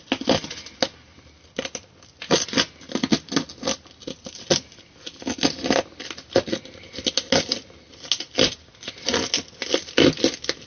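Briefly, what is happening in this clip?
Small diecast John Deere toy tractor cracking and crunching under a leather cowboy-boot heel as it is ground against a concrete floor. A few scattered ticks come first.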